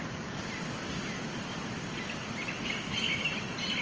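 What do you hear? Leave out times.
Birds chirping.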